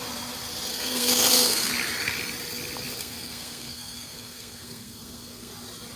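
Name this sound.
model train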